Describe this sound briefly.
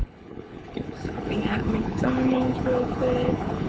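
Car interior noise: a steady low rumble from the car running, heard from inside the cabin.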